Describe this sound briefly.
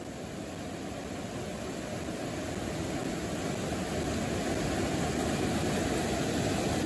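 Whitewater rapid rushing over rocks: a steady low roar of churning water that grows gradually louder.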